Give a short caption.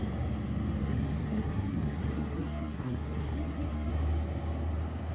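Road traffic passing.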